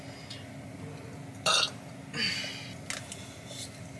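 A single short burp about one and a half seconds in, followed by a soft breath out.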